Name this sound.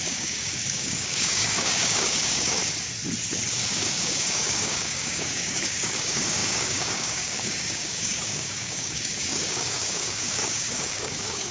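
waves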